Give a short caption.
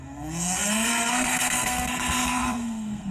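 Off-road 4x4 engine revved hard in about five bursts. Each burst rises, holds and drops away as the vehicle climbs over a sand mound and claws through a dirt pit, with a few sharp clatters of the bodywork in between.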